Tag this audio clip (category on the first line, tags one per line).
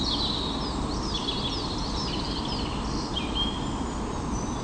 Soundscapes > Nature
modified-soundscape
data-to-sound
soundscape
sound-installation
Dendrophone
nature
phenological-recording
natural-soundscape
weather-data
raspberry-pi
alice-holt-forest
artistic-intervention
field-recording